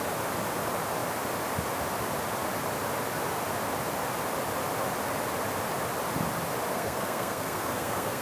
Soundscapes > Nature
soundscape recorded with zoom h6